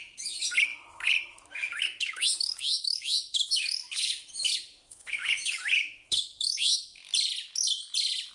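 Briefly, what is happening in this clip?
Asian pied starling singing a fast, near-continuous stream of chirps, whistles and harsh squawky notes.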